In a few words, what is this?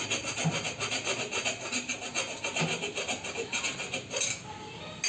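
hand tool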